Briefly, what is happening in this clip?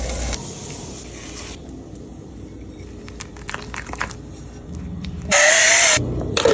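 Kitchen preparation sounds: scattered light clicks and scrapes of utensils.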